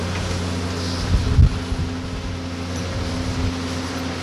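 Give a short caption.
Doosan crawler excavator's diesel engine running steadily while it digs and loads a dump truck.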